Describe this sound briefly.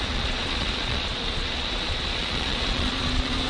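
Wind rushing over the microphone on a Honda CBR600F riding at road speed.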